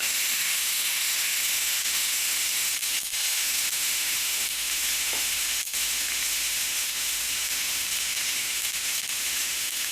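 Ground garlic, shallot and chili paste with sliced onion sizzling steadily in hot oil in a wok, being sautéed until fragrant. A few faint clicks sound through the sizzle.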